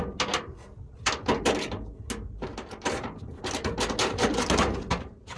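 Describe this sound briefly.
Irregular clicks, clinks and thunks of hand tools and metal being handled: sockets and a plastic socket-set case, and knocks against the sheet-metal blower housing of a ducted air conditioner's indoor unit. They come in short bursts with brief pauses between.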